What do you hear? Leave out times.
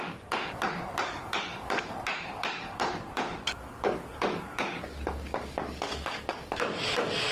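Cordless drill with a Forstner bit boring into hardwood, running steadily with one brief pause.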